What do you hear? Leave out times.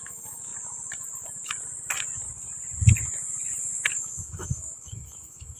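Steady high-pitched chorus of night insects such as crickets, with a few low thuds from walking.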